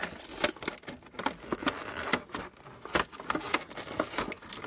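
Thin clear plastic clamshell packaging crinkling and crackling in a dense, irregular run of clicks as it is pulled open by hand against the sellotape holding it shut.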